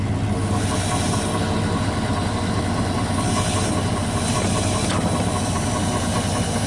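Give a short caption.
An engine idling steadily, with a constant low hum.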